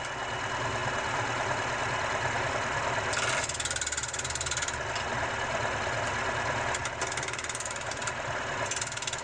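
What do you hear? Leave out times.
An electric woodworking machine running steadily. Its low motor hum holds throughout.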